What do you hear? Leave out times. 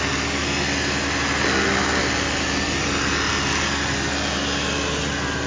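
Janilink carpet steam cleaner's vacuum motor running steadily, with the hiss of suction through the hand tool changing as it is pushed and pulled over the wet carpet, drawing up water.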